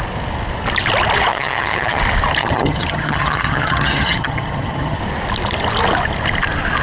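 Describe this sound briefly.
Water swishing and lapping against a kayak hull in several irregular surges as the boat moves through the water, over a steady low rumble, with a few light knocks.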